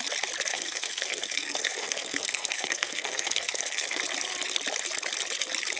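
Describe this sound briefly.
Steady stream of water running from a brass standpipe tap and splashing onto the ground below.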